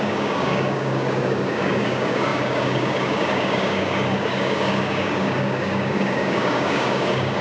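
Lifeboat's diesel engines running steadily as the boat is recovered onto its slipway, with churning water and a constant low engine note under a heavy rushing noise.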